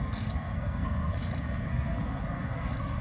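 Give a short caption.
Light clicks and scrapes of hands spinning a new oil filter onto its mount under a truck, over a steady low rumble.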